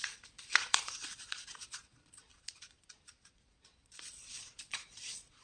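A sheet of white paper rustling and crackling as hands fold its corners to the centre and press the creases flat, with a few sharp crisp crackles about half a second in and a longer rustle near the end.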